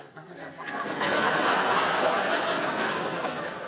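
Studio audience laughing, swelling about a second in and tailing off near the end.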